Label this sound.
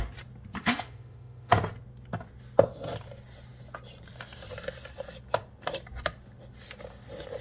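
food processor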